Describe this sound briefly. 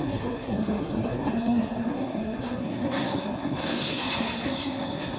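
Express train running at speed: a steady rumble of the wheels on the rails with a low hum.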